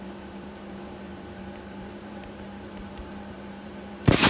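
Steady low background hum with a few faint taps of a stylus writing on a tablet screen. Near the end comes a loud, short rush of noise lasting about a third of a second.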